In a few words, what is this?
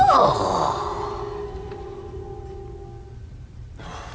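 breathing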